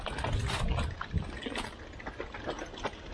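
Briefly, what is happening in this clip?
Mountain bike ridden over a rough dirt trail.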